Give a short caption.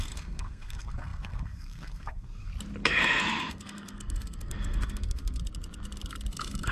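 Wind and water noise around a kayak.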